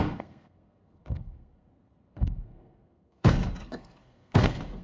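Five heavy thuds about a second apart, each with a short dying ring: a man's head banged repeatedly against a washbasin.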